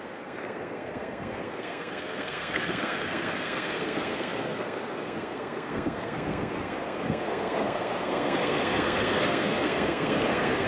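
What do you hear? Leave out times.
Rough sea surf breaking against a concrete groyne and washing up a pebble beach.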